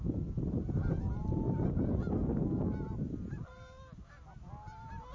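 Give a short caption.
Canada geese honking and clucking.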